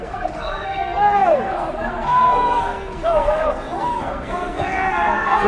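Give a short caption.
Wrestling shoes squeaking in short chirps on the vinyl mat, mixed with shouting voices in a large gym hall.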